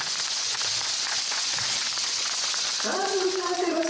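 Audience applauding, a steady patter of clapping after a yosakoi dance. About two and a half seconds in, a voice calls out one long drawn-out shout.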